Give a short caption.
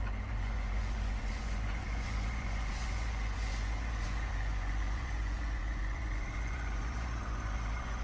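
John Deere 2025R compact tractor's three-cylinder diesel engine running steadily as it drives forward pushing leaves with a front loader rake.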